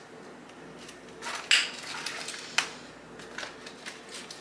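A crusty bread roll being pulled apart, its crust crackling and the paper bag under it rustling. A burst of sharp crackles comes about one and a half seconds in, followed by softer scattered ones.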